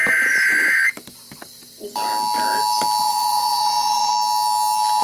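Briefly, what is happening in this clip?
An Emergency Alert System severe thunderstorm warning playing through an FM radio's speaker. It opens with short bursts of data-header tones.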